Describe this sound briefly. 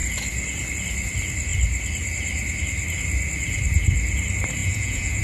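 Crickets trilling steadily.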